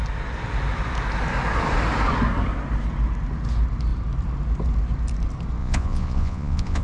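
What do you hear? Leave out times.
Steady low wind rumble on a camera microphone with tyre noise from a moving bicycle.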